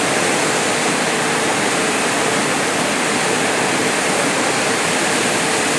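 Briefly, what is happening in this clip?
Steady rush of a small waterfall pouring into a pool close by, an even, unbroken roar of falling water.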